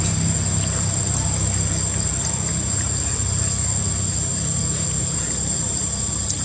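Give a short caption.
Insects droning, a continuous high-pitched whine that holds steady throughout, over a low hum and a few faint clicks.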